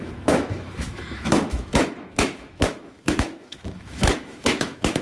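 Latex party balloons bursting one after another, about two sharp pops a second, as they are stomped on and squeezed.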